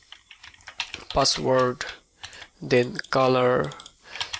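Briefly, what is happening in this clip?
Typing on a computer keyboard: a quick run of key clicks between stretches of a man talking.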